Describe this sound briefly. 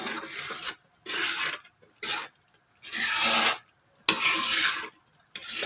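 A metal ladle scraping and rubbing on the bottom of an aluminium pan as thick chocolate rice porridge is stirred.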